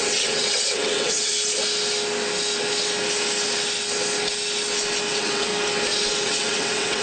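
A motor-driven blower running steadily: an even rush of air with a constant low hum.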